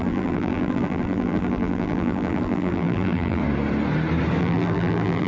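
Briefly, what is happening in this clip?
Big-rig semi-truck diesel engines revving hard, loud and rough.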